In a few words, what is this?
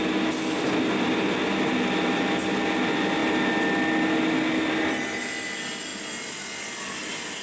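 tenoning machine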